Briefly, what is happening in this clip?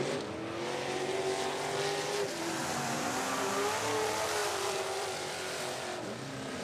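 Dirt-track race trucks' engines accelerating and lifting as they lap the track.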